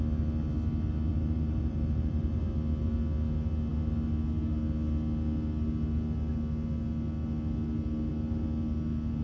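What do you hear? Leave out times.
Steady in-cabin drone of a Boeing 737-700's CFM56-7B jet engines and airflow: a loud, even rush with a hum of several fixed tones that holds unchanged throughout.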